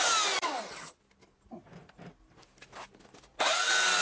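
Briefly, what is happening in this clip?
Oregon CS1500 electric chainsaw cutting down into a log on a homemade overhead chainsaw mill, its motor whine dipping in pitch as it labours in the cut and rising when the load eases.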